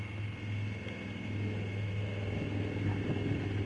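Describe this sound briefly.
A Labrador gnawing on a large bone.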